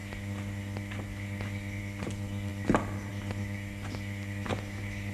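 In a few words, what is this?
electrical hum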